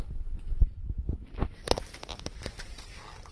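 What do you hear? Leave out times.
A person's footsteps and knocks and rubbing from handling the phone while walking.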